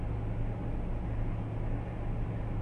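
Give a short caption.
Automated stopcock assembly machine running.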